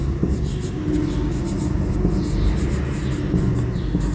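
Marker pen writing on a whiteboard: a run of short, scratchy strokes as a line of words is written out.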